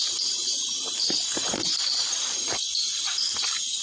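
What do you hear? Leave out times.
Night chorus of crickets and other insects, a steady high-pitched trill with an evenly pulsed buzz. Scattered sharp snaps and rustles of footsteps and brushing through grass and undergrowth run through it.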